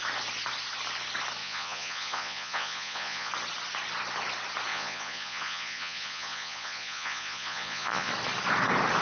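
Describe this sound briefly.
Footsteps crunching and rustling over dry ground and undergrowth, with a steady hiss underneath.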